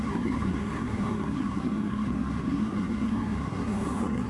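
Sport motorcycle engine idling steadily, holding one constant pitch.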